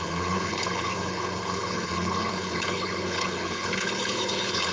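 JCB 3DX backhoe loader's diesel engine running steadily under hydraulic load as the backhoe arm swings and digs, its note shifting about half a second in. Several sharp metallic clanks from the arm and bucket come in the second half.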